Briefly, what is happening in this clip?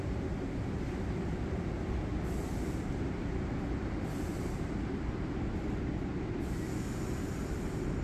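New York City subway train running through the station, a steady rumble of wheels on rails.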